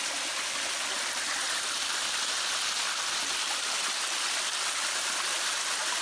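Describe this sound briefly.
Small creek running and splashing over thin, layered rock ledges in little cascades.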